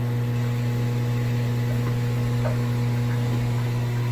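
Steady low electrical hum with faint higher tones above it, the constant background drone of running aquarium equipment in a shrimp tank room.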